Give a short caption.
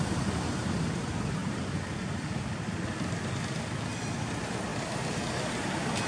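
Motor vehicle traffic passing by.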